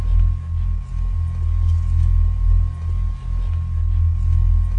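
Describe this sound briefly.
Background noise in a quiet room: an uneven low rumble with a thin, steady high tone over it and a few faint ticks.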